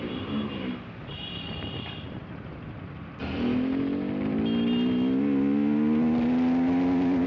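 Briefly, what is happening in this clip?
Modified Bajaj Pulsar RS200's single-cylinder engine accelerating hard, its pitch climbing through the gears with short breaks at each shift.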